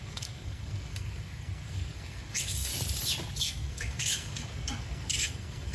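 Young monkey on wet leaf litter: a cluster of short, high squeaky sounds in the middle, over a steady low rumble.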